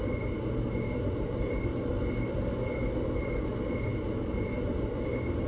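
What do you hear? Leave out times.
Steady machine drone, a low hum with rushing noise, unchanging throughout, with a faint high tone pulsing evenly above it.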